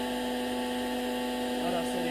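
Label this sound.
air compressor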